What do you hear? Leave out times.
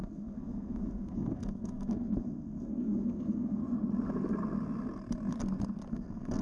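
Mountain bike riding fast down a rough gravel and dirt trail, heard from a camera mounted on the bike: a steady low rumble of tyres and wind, with frequent clicks and rattles as the bike goes over stones and bumps.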